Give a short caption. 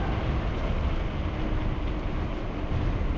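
Steady wind noise buffeting an action camera's microphone, mixed with road and traffic noise, while a bicycle is ridden down city streets.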